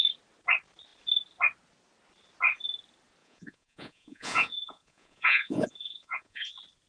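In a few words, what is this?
bird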